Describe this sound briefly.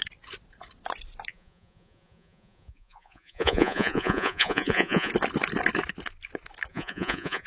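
Close-miked chewing and crunching of spicy sauce-coated seafood such as scallops and octopus, with irregular wet, clicky mouth sounds.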